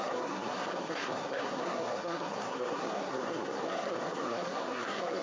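Room tone: a steady low hum of background noise, with a few faint, brief rustles from hands handling a small cylindrical battery.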